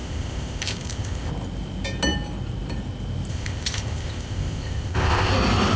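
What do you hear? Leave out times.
Water dripping and small plops and clicks, scattered and irregular, as ingredients are put into a pot of water on the stove.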